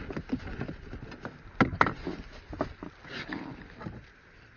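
Handling noises in an inflatable boat as a caught pike is unhooked in a landing net: irregular knocks and rustles, with two sharp clicks about two seconds in, then quieter near the end.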